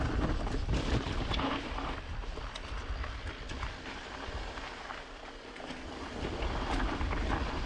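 Mountain bike rolling over rough trail ground, with tyre noise and scattered clicks and rattles from the bike, under a heavy low rumble of wind on the microphone. The sound eases off for a moment around the middle.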